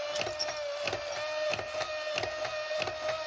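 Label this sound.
toy motor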